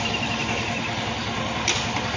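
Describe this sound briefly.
A boat's engine idling steadily in a low, even hum.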